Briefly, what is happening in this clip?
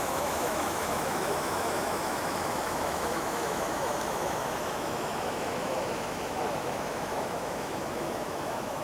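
Fountain water splashing steadily into a reflecting pool, a continuous rushing.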